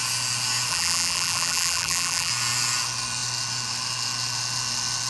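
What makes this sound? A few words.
rotary tool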